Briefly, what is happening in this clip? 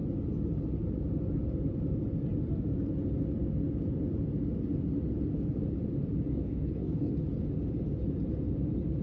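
Steady cabin noise of an Airbus A320neo in flight, heard from a window seat over the wing: a low engine and airflow drone with a faint steady hum running through it.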